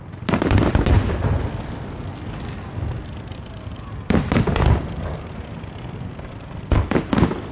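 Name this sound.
fireworks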